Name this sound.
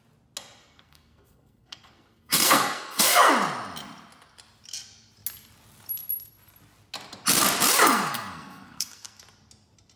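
impact wrench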